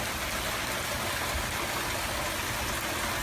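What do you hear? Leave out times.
Steady spring rain falling on grass and paving: an even hiss with a few louder individual drops.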